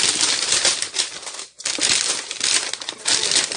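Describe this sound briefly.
Clear cellophane gift wrap crinkling as it is handled and pulled off a gift box, in dense irregular rustles with a few short pauses.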